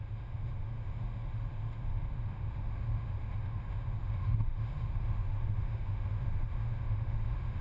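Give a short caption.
Mercedes-Benz C280's engine running hard at track speed, heard from inside the cabin over a heavy, steady rumble of road and wind noise.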